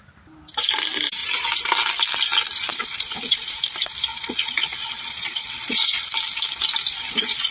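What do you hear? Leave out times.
Sliced onions sizzling in hot oil in a metal cooking pot: a dense, steady hiss full of small crackling pops.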